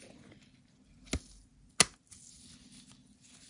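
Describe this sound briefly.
Plastic CD jewel cases being handled: soft rustling and crinkling.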